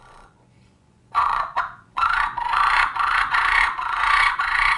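Match Maker three-reed latex diaphragm turkey mouth call with a bat-wing cut, blown as a hen turkey. After a quiet second, two sharp cuts about half a second apart run into a fast, raspy string of notes lasting about three seconds, like a hen's cutting and cackle.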